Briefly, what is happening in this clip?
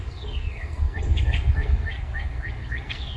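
A songbird singing clear whistled phrases.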